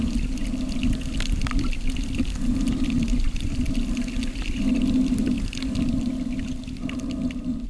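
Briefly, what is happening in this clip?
Muffled underwater sound picked up by a camera in a waterproof housing.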